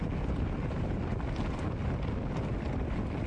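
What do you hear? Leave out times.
Wind buffeting the microphone: a loud, steady rumbling noise with no breaks.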